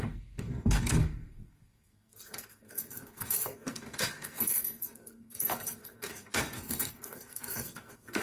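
A few heavy clunks from a door handle and lock, then a bunch of keys jingling and clicking as a key is worked and turned in the door's lock.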